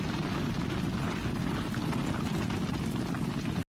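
Steady low rumbling background noise with no distinct events, cutting off abruptly near the end.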